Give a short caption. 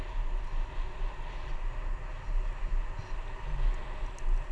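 Bicycle riding along a paved trail: a steady rumble of wind and tyre noise on a GoPro's microphone.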